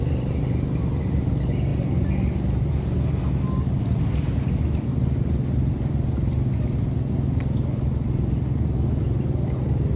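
Steady low rumble of an engine running at an even speed. A faint, thin high tone joins about two-thirds of the way in.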